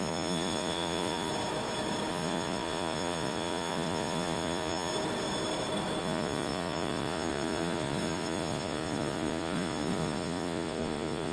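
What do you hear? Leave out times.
Edelmann Star-Print 760 web offset printing press running at production speed, a loud, steady machine noise with several held whining tones over it.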